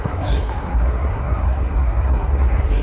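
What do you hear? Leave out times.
Outdoor ambience: a steady low rumble and hiss.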